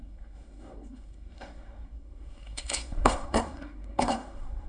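Wooden lolly sticks clicking against each other and a ceramic bowl as they are picked out by hand: a few light knocks, then a quick run of about five sharp clicks in the second half.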